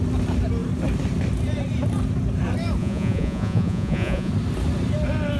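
A motorcycle engine running steadily close by, a loud low rumble with one even tone, with voices faint over it.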